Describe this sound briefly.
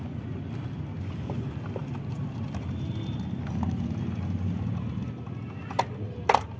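Plastic toy truck being handled and set down onto a wooden loading board.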